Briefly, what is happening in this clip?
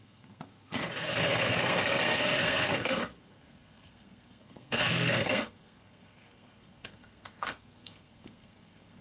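Industrial sewing machine stitching bias binding onto knit fabric.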